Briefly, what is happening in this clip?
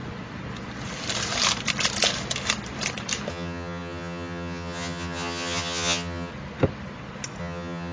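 Thin plastic packaging of pizza crusts crinkling and rustling in two bouts of handling.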